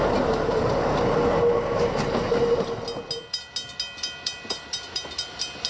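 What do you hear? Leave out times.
Vulcan railcar Rm 51's diesel engine running and growing louder as it approaches and passes close by.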